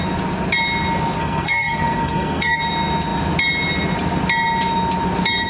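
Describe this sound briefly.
Freight train of hopper cars with a Union Pacific diesel locomotive, the locomotive's engine running with a steady low hum.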